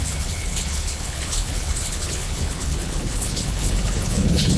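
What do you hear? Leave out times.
Thunderstorm.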